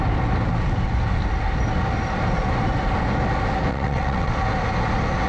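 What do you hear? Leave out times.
A vehicle running steadily at constant speed: an even whine that holds its pitch, over a low rumble.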